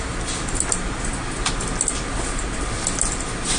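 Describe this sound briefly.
Computer keyboard and mouse clicks at a desk, scattered and irregular, some in quick pairs, over faint room noise.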